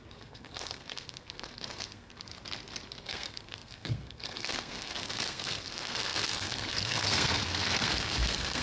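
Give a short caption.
Plastic courier mailer bag crinkling and being torn open by hand.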